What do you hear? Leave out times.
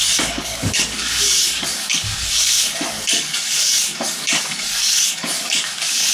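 Hand work on a bicycle's rear wheel as it is fastened in the frame: scattered sharp metallic clicks and knocks, with short rasping strokes in between.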